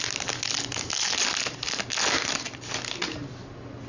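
Foil wrapper of a trading-card pack crinkling and tearing as it is pulled open by hand, a dense crackle that dies down after about three seconds.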